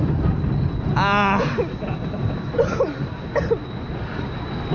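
Wooden roller coaster train rolling along the brake run: a low steady rumble of wheels on the wooden track that fades as the train slows. A short wavering cry comes about a second in.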